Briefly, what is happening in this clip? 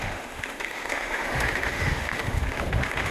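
Trek Marlin 6 hardtail mountain bike riding fast down a loose gravel trail: tyres rolling and crunching over the stones, with an uneven rumble that swells and fades throughout.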